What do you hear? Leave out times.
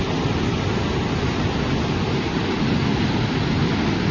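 Waterfall and river rapids rushing over rock ledges: a loud, constant, low, even rush of water without breaks.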